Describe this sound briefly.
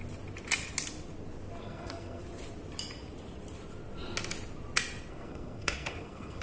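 Scattered light clicks and clatter of a plastic switch-socket plate, its terminals and a stripped wire being handled.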